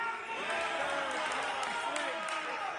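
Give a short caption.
Several people's voices talking and calling out in a large gym hall, overlapping, with scattered light thumps of a gymnast's hands striking the pommel horse during his routine.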